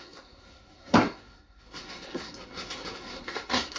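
A single sharp thump about a second in, then repeated crinkling and rustling of plastic packaging as a plastic-bagged coil of winch rope is lifted out of a cardboard box.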